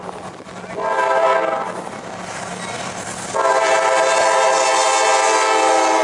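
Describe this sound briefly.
Freight locomotive's air horn sounding a crossing warning as the train approaches.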